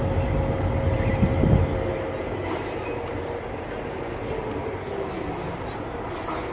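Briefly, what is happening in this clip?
Vehicle engine and road rumble heard from inside the cab while driving slowly.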